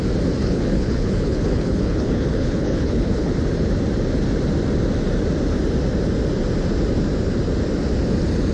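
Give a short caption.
Steady rushing of river water pouring over a low weir.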